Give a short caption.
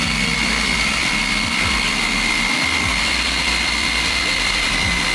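DeWalt jigsaw running at its lowest speed setting, its Starrett BU214 bi-metal blade sawing through a solid iron bar.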